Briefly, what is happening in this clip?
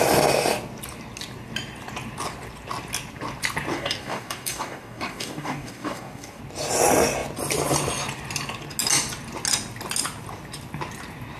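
Noodles slurped several times.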